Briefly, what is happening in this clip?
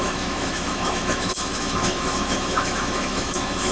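Small handling noises from working a strip of plastic rhinestone diamond wrap ribbon by hand.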